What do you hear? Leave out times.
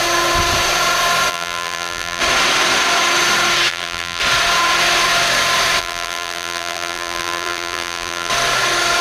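450-size electric RC helicopter flying.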